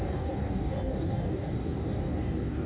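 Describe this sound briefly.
Steady low rumble of a moving vehicle heard from inside it, with a faint steady hum over the noise.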